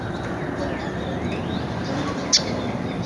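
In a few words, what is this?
seedeater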